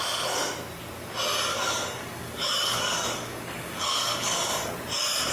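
A man breathing hard, faint and heavy, about one breath a second, as he strains doubled over in pain from an upset stomach.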